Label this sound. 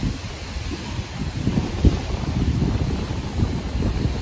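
wind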